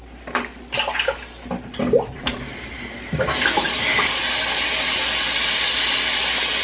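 A bathroom sink tap is turned on and runs steadily for the second half. Before it comes on there are a few light clicks and knocks.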